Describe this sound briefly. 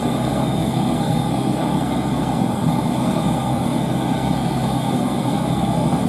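FK9 ultralight's propeller engine running steadily at low revs.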